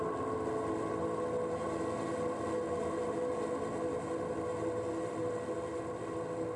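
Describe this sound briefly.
Ambient drone of live-looped electric guitar.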